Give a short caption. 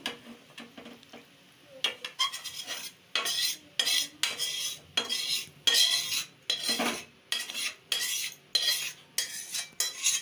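Metal spatula scraping thick curry out of an aluminium kadai into a steel bowl.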